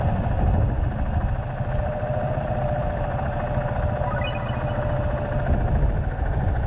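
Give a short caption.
Suzuki GrassTracker BigBoy's air-cooled single-cylinder engine running steadily while the motorcycle is ridden, a dense, steady rumble.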